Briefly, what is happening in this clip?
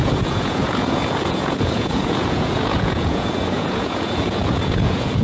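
A CH-53E Super Stallion's three turboshaft engines and rotor in a low hover overhead, holding steady for an external-load hookup. There is a loud, steady rush of rotor downwash with uneven low gusts, and a steady high turbine whine on top.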